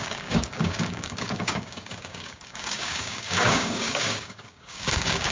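Plastic grocery bags and wrapped food packages rustling and clicking in irregular bursts, with a freezer door being opened partway through.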